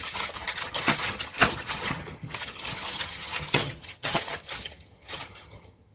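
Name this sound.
plastic bag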